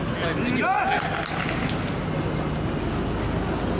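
A player's voice calling out briefly across an outdoor football court about half a second to one and a half seconds in, with two sharp knocks close together, over a steady low background hum.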